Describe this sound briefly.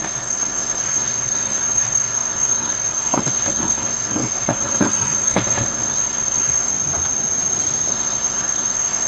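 Steady, unbroken high-pitched insect drone, holding one tone throughout.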